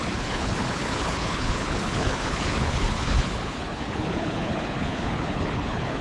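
Ocean surf washing steadily, with wind buffeting the microphone and a louder gust about three and a half seconds in.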